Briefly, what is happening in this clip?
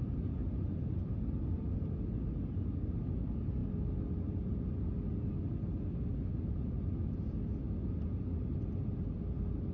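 Steady in-flight cabin roar inside an Airbus A320-200, engine and airflow noise heaviest in the low end.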